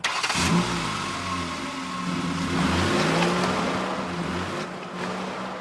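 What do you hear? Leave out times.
A motor vehicle's engine running loudly, rising and falling.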